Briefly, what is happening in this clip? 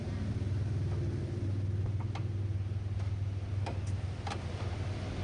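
Steady low hum of a running engine. Four short, sharp clicks sound over it as brake line fittings are worked into the master cylinder by hand.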